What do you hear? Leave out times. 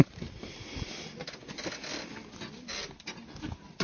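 Indistinct chatter of several people walking close by.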